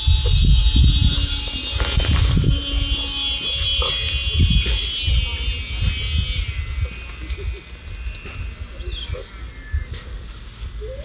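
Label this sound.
model plane motor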